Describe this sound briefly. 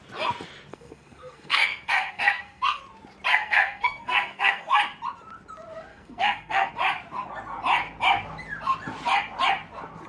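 Staffordshire terrier puppies yapping: quick runs of short, high barks with brief pauses between the runs.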